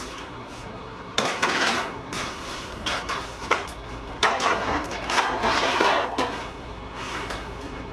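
Kitchen utensils and equipment clattering and scraping, in two spells about one and a half and four and a half seconds in, over a steady low machine hum.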